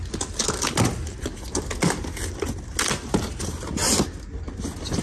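Cardboard boxes being handled and opened: a run of irregular sharp knocks, with rustling and tearing of cardboard between them.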